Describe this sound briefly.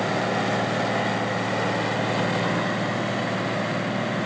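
Case 2670 Traction King's turbocharged six-cylinder diesel engine running steadily while pulling a loaded dirt pan.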